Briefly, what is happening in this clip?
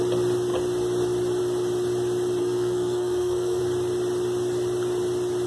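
Vintage vacuum-tube television set running: a steady mid-pitched tone over a faint low hum, unchanging throughout.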